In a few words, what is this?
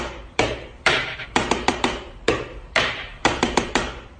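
light switch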